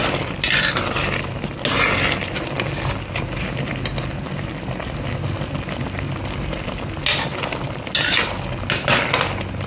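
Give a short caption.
A thick creamy stew bubbling in a pot with a steady low simmering noise.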